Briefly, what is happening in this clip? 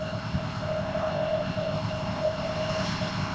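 Jet airliner taking off and climbing out, its engines a steady rumble with a high whine.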